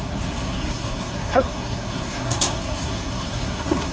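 A dog gives one short, pitched whine about one and a half seconds in, then a light metallic clink follows about a second later as it goes into a wire crate.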